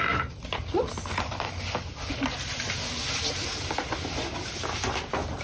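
Large paper posters being handled and rolled: a short paper rustle at the start, then scattered light taps and faint crinkling.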